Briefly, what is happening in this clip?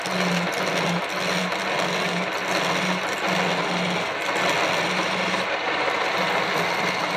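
Wood lathe running with a hand-held turning chisel cutting a spinning wooden blank: a steady motor hum under continuous scraping and cutting noise.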